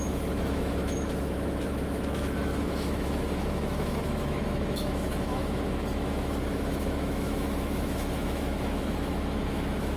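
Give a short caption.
Isuzu Citiport 18 articulated city bus's engine running with a steady low drone, heard from on board during a ride.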